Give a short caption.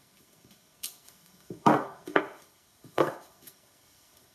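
Clear acrylic stamp block tapped onto an ink pad and pressed onto cardstock: a handful of light separate knocks and taps.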